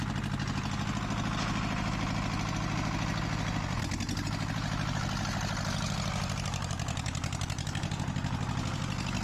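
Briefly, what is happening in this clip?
Mitsubishi compact diesel tractor engine running as the tractor is driven.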